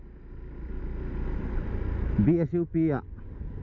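Motorcycle running along a street, heard from the rider's camera as a steady low rumble of engine and wind. The rumble drops briefly just after the start and builds back up over about a second. A man speaks briefly about two and a half seconds in.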